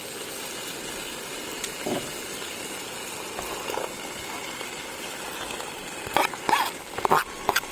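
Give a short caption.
Food frying in a pan on a camping stove: a steady sizzling hiss.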